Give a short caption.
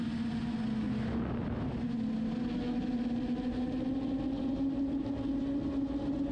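Traxxas Aton quadcopter drone's motors and propellers running in flight: a loud, steady droning hum whose pitch wavers and dips a little now and then.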